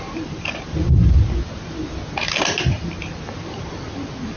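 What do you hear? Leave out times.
Irregular small plastic clicks and snaps from a POREE PS195 rotary shaver's head being handled and worked.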